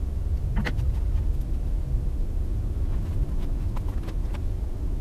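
Steady low rumble, with a sharp click about a second in and a few faint ticks later.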